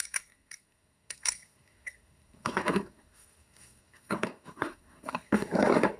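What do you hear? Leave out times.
Steel adapter discs and threaded spindles of a brake caliper piston wind-back tool kit clinking and knocking as they are handled and set into their plastic case. The sounds come as irregular clusters of clicks and clatters, some with a brief metallic ring.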